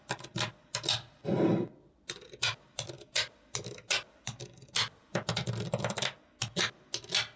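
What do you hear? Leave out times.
Small magnetic balls snapping and clicking together as they are placed, with many sharp clicks in quick, uneven runs.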